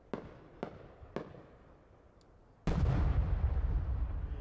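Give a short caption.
Fireworks.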